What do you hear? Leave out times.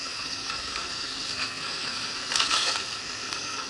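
Water splashing beside an inflatable boat as a small taimen is released.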